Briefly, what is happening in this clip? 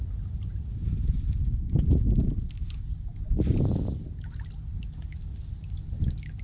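A flats skiff being poled across shallow water: water gurgling and sloshing against the hull.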